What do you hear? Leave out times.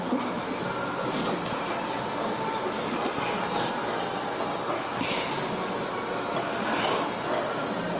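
Steady, dense gym room noise, with scattered faint clicks.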